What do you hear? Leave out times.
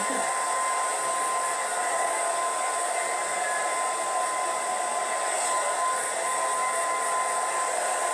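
Handheld hair dryer blowing steadily, its motor giving a steady whine over the rush of air.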